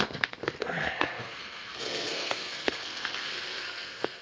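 Plastic bag of fishing pellets crinkling, then the small dry pellets pouring out of the bag into a plastic box in a steady patter for about three seconds.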